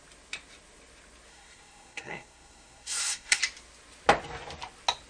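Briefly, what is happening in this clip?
A short hiss from an aerosol can of switch cleaner, among small metallic clicks and clinks from handling the radio's push-button switch bank.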